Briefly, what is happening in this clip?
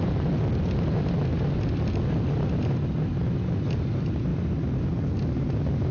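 Boeing 777-300ER's GE90 jet engines at takeoff thrust, heard from inside the cabin: a loud, steady deep roar through the takeoff roll and liftoff.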